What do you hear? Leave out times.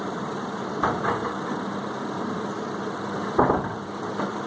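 Steady low mechanical hum.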